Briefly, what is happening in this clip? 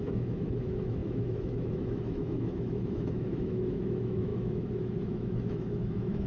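Amtrak Cascades passenger train running at speed, heard from on board: a steady low rumble of wheels on the rails.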